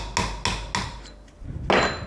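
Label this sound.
hammer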